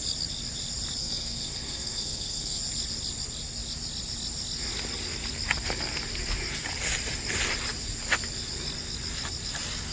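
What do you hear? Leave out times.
Steady high chorus of insects in summer grass: a continuous pulsing trill. Occasional light clicks and rustles sound over it.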